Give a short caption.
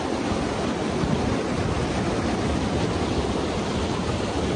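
Steady, loud rushing noise with an uneven low rumble underneath, unbroken throughout.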